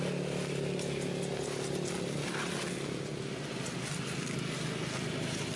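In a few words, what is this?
engine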